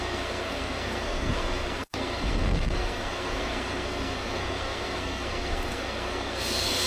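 Steady whooshing hum of a ventilation fan, with a brief dropout about two seconds in. Near the end comes a short breathy hiss as the man breathes out smoke.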